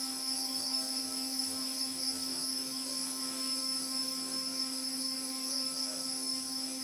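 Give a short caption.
Organic Rankine cycle turbine-generator module running at high speed under load, giving a steady machine whine of several held tones over a strong low hum.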